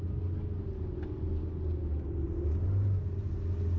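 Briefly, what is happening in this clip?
Bass boat's outboard motor running at speed: a steady low drone with a wavering hum above it.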